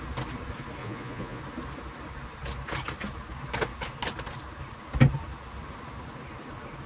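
Clam shells clattering and a spatula scraping a wok as the clams are stirred in their sauce: a run of clicks and scrapes from about two and a half seconds in, ending in one louder knock, over a steady low hiss.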